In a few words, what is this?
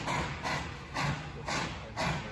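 steam locomotive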